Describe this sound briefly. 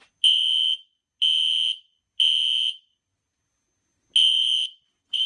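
Fire alarm system sounders sounding the temporal-three evacuation pattern during a walk test.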